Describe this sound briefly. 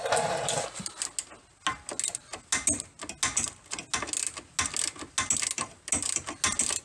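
Hand socket ratchet clicking in rapid runs with short pauses, as a long extension turns the nut on the lower shock-absorber mount of a C4 Corvette's front suspension to take the shock loose.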